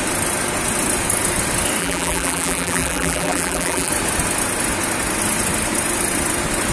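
Electric-motor-driven centrifugal pump running steadily, a continuous even noise with no change or knocks.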